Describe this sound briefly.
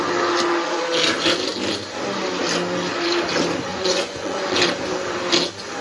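Hand-held electric stick blender with a whisk attachment running steadily, whisking eggs and brandy in a stainless steel bowl, with scattered clicks from the whisk against the bowl.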